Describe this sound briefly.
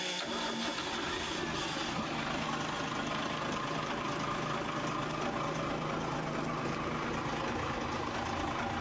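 A Marine Trader Europa trawler's 125-horsepower diesel engine being started.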